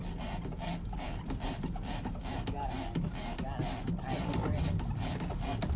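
Big-game fishing reel being cranked under heavy load, its gears clicking in a steady rhythm of about two to three pulses a second, with a single louder knock about four and a half seconds in.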